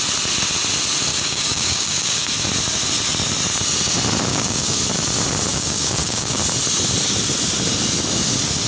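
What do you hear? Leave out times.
A steady, loud hiss, strongest high up.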